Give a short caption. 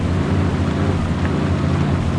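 Electric motor and geared drivetrain of a radio-controlled scale crawler truck whirring steadily as it crawls over rough dirt.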